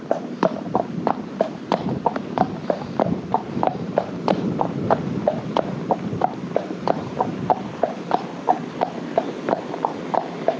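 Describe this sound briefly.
Horse's hooves clip-clopping on a tarmac lane at a walk.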